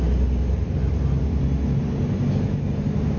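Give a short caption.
Mercedes-Benz O-500U city bus diesel engine running, a steady low drone whose pitch shifts a little as the bus drives.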